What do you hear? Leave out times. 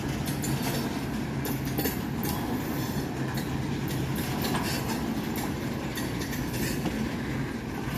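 Freight train tank cars rolling past close by: a steady low rumble of steel wheels on rail, with clicking as the wheels cross the rail joints.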